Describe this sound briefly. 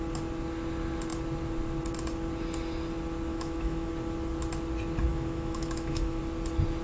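Scattered clicks of a computer mouse, some in quick pairs like double-clicks, over a steady hum.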